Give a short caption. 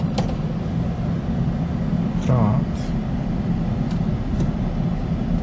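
Toyota Prius hybrid driving on city streets, heard from inside the cabin: a steady low road and tyre rumble.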